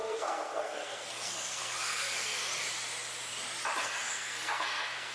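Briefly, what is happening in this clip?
Electric 4WD RC buggies racing on an indoor dirt track, a high hissing whine from motors and tyres that swells and fades as they pass. A man's voice calls the race, indistinct, over it, with a steady low hum.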